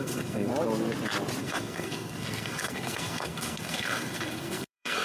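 Scattered light clicks and taps over steady outdoor background noise, with a brief voice about half a second in. The sound drops out for a moment near the end.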